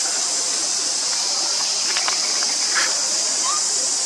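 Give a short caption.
Steady, high-pitched buzzing of insects, with about half a dozen short, sharp chirps scattered through it.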